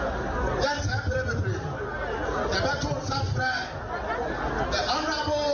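Speech only: a man talking into a microphone, not picked up by the transcript.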